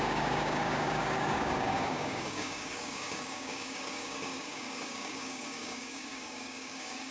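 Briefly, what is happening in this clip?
Air compressor running steadily.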